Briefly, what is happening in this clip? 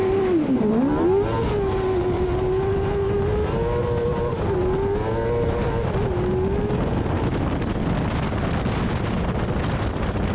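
Suzuki GSX-R600 inline-four motorcycle engine in a crosskart, revving high as the kart is driven hard, its note holding, dipping and sweeping up again and again.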